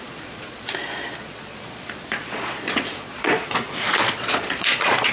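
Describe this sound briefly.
Paintbrush bristles scrubbing and flicking against the sewing machine's presser foot to clear lint.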